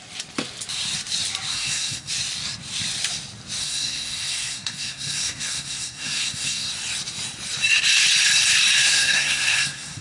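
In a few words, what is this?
pot scrubbing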